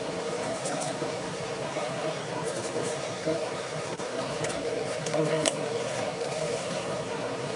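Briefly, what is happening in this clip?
Metal scraper scraping old gasket residue off the exhaust port face of a Jeep 4.0 straight-six's cast-iron cylinder head, in short scattered strokes, over a steady hum.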